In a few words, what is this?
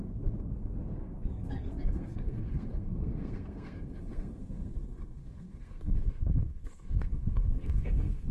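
wind noise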